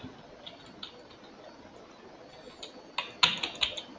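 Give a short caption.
Computer keyboard typing: scattered single keystrokes.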